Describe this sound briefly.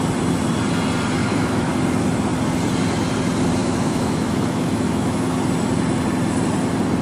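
Steady hum and hiss of an electro-hydraulic press brake's hydraulic pump and motor running.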